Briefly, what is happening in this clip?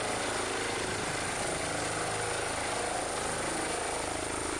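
Eurocopter EC135 air-medical helicopter descending and setting down on its skids: loud, steady rotor noise with a constant high turbine whine over it.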